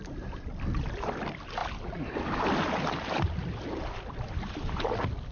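Water splashing and sloshing against the boat's side as a large pink snapper, held by the tail to revive it before release, kicks in the water, with a louder splash about three seconds in. Wind runs on the microphone throughout.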